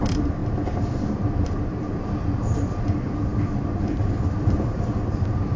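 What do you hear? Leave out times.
Running sound of a Taiwan Railways DR3000 diesel multiple unit heard from on board: a steady low drone of engine and running gear with a continuous hum.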